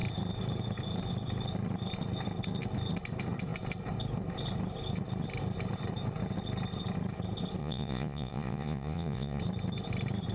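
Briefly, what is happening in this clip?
Side-by-side UTV driving steadily along a dirt trail: loud, constant engine and drivetrain noise with light rattling throughout.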